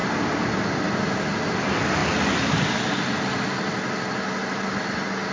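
Car traffic on a snow-covered street: a steady rush of passing vehicles that swells about halfway through.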